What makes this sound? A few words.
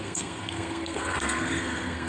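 wooden puzzle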